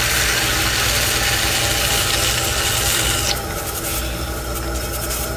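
Metal rib rubbing against the side of a clay bottle spinning on a pottery wheel, a steady scraping hiss that stops abruptly a little past halfway as the rib is lifted off. The wheel's motor hums low underneath throughout.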